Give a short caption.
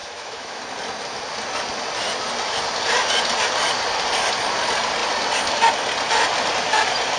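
HO-scale model train running past, Southern Pacific GP9 and SD7 diesel models pulling mail and express cars: a steady rattle of small metal wheels on the track with scattered light clicks.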